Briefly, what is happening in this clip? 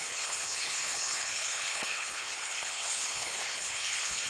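Ty2 2-10-0 steam locomotive working a train towards the listener, heard as a steady hiss of steam and exhaust with scattered clicks.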